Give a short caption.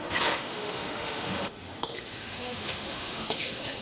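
Leafy greens sizzling in a hot wok.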